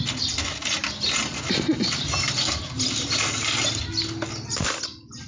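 Coins clinking and rattling as a hand gathers them out of a coin machine's box into a plastic basin, with one sharp clack about four and a half seconds in.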